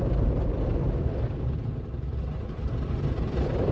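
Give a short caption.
PDQ Tandem SurfLine automatic car wash spraying water and foam onto the car, heard from inside the cabin as a rushing drumming on the glass and body over a steady low hum.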